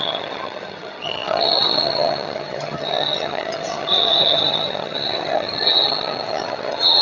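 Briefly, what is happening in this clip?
Ambient sound of a busy wrestling arena: scattered shouting from coaches and spectators.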